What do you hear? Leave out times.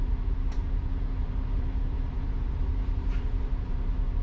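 A double-decker bus heard from its upper deck: a steady low engine and road rumble with a constant hum.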